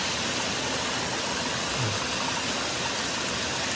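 Steady rush of nearby waterfalls, an even noise with no breaks, with one brief low sound about halfway through.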